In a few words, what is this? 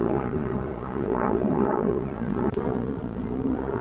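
baseball bat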